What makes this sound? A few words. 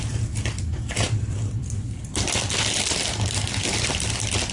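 plastic bag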